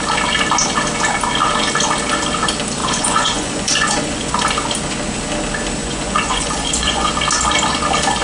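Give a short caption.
A thin stream of tap water trickling from a kitchen faucet into a stainless steel sink, with a steady patter of small drips and splashes.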